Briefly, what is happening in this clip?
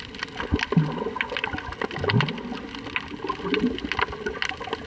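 Underwater sound picked up by a submerged camera.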